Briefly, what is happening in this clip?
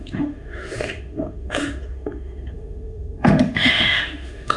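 Eating and drinking mouth sounds: chewing, and sips and swallows of a cold soft drink from a glass.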